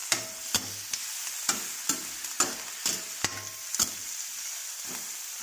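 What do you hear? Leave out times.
Meat and sliced onion sizzling in hot oil in a stainless steel wok, turned with a metal spatula that scrapes and clinks against the pan many times at irregular intervals.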